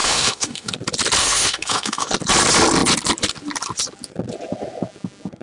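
Foil trading-card pack wrapper being torn open and crinkled by hand close to the microphone: a run of loud crackling rips for about four seconds, then softer rustling as the cards come out.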